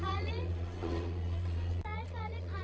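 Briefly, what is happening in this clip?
Steady low rumble of road traffic under a young girl's voice speaking in short phrases.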